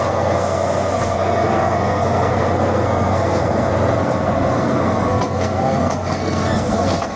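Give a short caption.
Class 43 HST diesel power car running steadily with an engine whine while standing at the platform.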